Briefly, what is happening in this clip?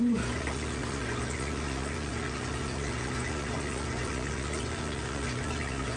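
Aquarium filters and pumps running steadily, with a low hum and the hiss and trickle of moving water.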